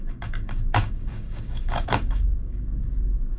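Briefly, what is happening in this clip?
Scattered light clicks and taps of hands working on an opened laptop's plastic chassis and battery while the battery is being taken out.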